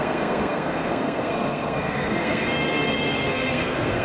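Steady, even background din of a large stone-walled indoor hall, with no single distinct event. Faint thin high tones join it about halfway through.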